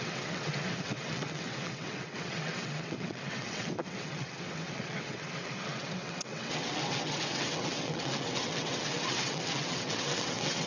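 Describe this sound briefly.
Hurricane wind and heavy rain lashing a moving vehicle, with road and engine noise beneath.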